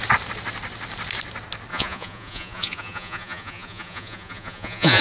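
A German Shepherd–Bernese Mountain Dog mix panting with its mouth open. There are a few small clicks, and near the end one short, loud sound that falls in pitch.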